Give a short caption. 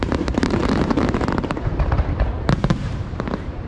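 Aerial fireworks going off in quick succession: many sharp bangs and crackles over a continuous low booming.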